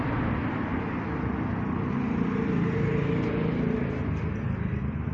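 Street traffic: a car's engine and tyres passing on the road, swelling to a peak about three seconds in and then fading.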